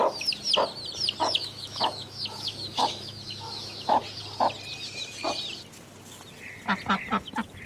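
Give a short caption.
Baby chicks cheeping.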